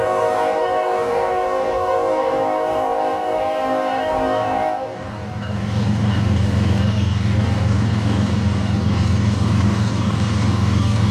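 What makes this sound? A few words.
freight train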